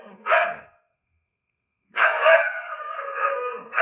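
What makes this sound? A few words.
dog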